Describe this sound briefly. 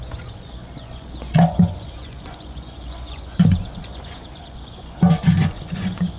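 Split firewood sticks dropped one at a time into a steel barrel stove, each landing with a short wooden knock.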